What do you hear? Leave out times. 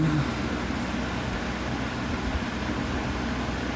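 Steady low hum of room tone with a few faint ticks.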